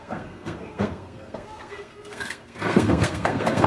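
A broken wooden pallet being ripped out from under a heavy engine block: scattered knocks and creaks of wood, then, about three seconds in, a loud run of cracking and scraping.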